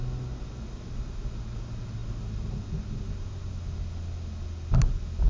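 BMW M240i's turbocharged straight-six running steadily at low revs, heard from inside the car. Two loud thumps come about five seconds in, half a second apart.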